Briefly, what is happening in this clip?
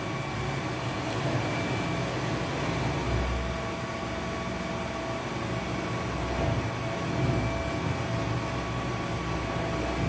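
AEG RX9 robot vacuum cleaner running: a steady motor and suction-fan hum with constant whining tones, over a low rumble that swells and eases as the robot drives about and turns.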